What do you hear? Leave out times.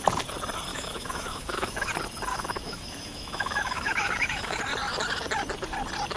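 Wild boar feeding and snuffling in sped-up trail-camera audio.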